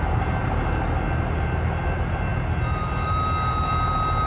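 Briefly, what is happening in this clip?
Air whistle on the back-up hose of an Amtrak Superliner car, blowing the grade-crossing signal: two long blasts, one short and one long, each a single shrill tone. Under it runs the steady low rumble of the passenger train backing along the tracks.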